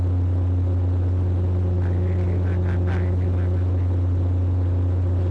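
Turboprop airliner's propellers and engines droning in cruise, heard loud inside the cabin: a steady, deep hum that does not change.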